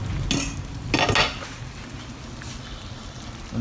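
A metal spoon stirring in a pot of beef pot roast and broth, with a few sharp clinks against the pot, the loudest just over a second in.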